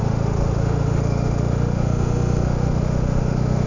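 Sport motorcycle's engine running at a steady cruise while riding, a constant low drone with an even rush of wind and road noise.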